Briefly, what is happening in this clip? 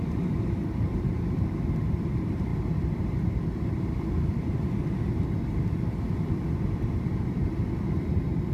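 Steady low rumble inside the cabin of a Boeing 757-200 on final approach, from the engines and the airflow over the extended flaps, even throughout with no touchdown.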